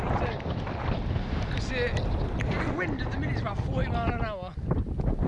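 Strong wind buffeting the microphone: a heavy, steady low rumble.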